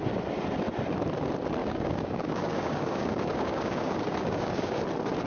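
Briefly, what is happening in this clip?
Steady running noise of a steam-hauled passenger train at speed, heard from a coach window, with wind buffeting the microphone throughout.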